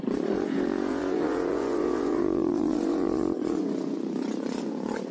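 Honda CRF150L's single-cylinder four-stroke engine opening up suddenly as the bike pulls away, then running loud under throttle, its pitch wavering up and down as the rider works the throttle.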